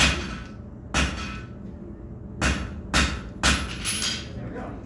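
Blacksmith's hammer striking red-hot iron on an anvil during a borax-fluxed forge weld: two sharp blows, a pause, then three more in quick succession, each with a short ring.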